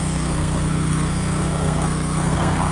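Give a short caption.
Gas pressure washer engine running steadily under load, with the hiss of the high-pressure spray on concrete.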